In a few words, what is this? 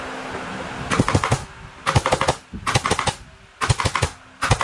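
hammering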